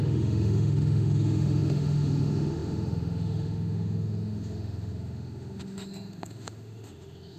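A low rumble that slowly fades away over several seconds, with a few faint clicks near the end.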